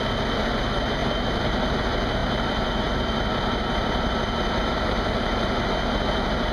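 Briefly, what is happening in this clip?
Barge's large diesel engine running steadily in its engine room: a loud, constant din, measured at about 99 dB.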